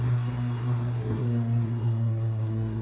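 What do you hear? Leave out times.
A motor vehicle engine running with a steady low drone over street ambience.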